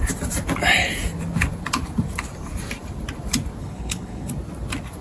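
Light, irregular plastic clicks and taps as a replacement tow-bar trailer socket is handled and fastened with a small nut, with a brief rustling scrape about a second in.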